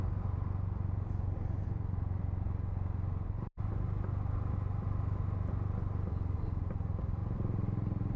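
Royal Enfield Thunderbird 350X's single-cylinder engine running steadily at cruising speed, with wind rush over the microphone. The sound cuts out for an instant about three and a half seconds in, and a higher steady hum joins about seven and a half seconds in.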